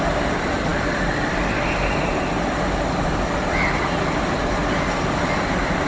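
Steady background noise of distant traffic and trains beside the tracks, with a brief faint high tone about three and a half seconds in.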